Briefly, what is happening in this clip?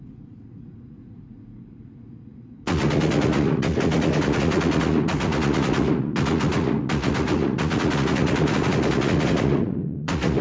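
AR-15 pistol fired in rapid strings through a Fostech Echo binary trigger, which fires on both the pull and the release, echoing in an indoor range.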